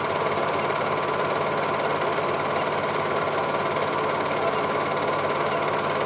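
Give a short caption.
Cine film projector running steadily: the motor and film-advance mechanism make an even mechanical whirr that does not change.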